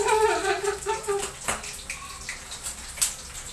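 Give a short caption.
Fish frying in hot oil in a pan over an open fire: a steady sizzle with sharp pops and spatters throughout.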